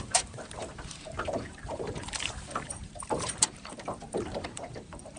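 Small, irregular water splashes and light knocks as a bass is lowered over the side of a boat and released into the lake.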